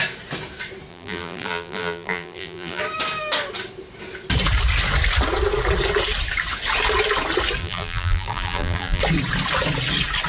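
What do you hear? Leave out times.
Running water pouring into a plastic basin, splashing as hands swish and rinse leafy greens.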